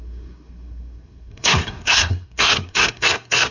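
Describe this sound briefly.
Cordless drill fitted with a countersink bit, cutting a countersink into a hangboard's screw hole.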